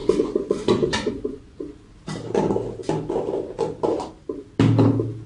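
Light clicks, taps and scrapes of shaving gear being handled on a bathroom counter, coming in quick irregular clusters with a short pause about one and a half seconds in.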